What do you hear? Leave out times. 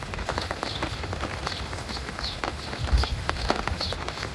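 Rain falling in scattered large drops, heard as many irregular sharp taps close to the microphone.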